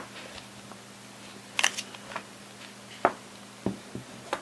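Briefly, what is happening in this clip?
A dozen or so sharp clicks and knocks at irregular spacing as an Olympus OM10 film SLR with its back open and a 35 mm film canister are handled and set down on a table.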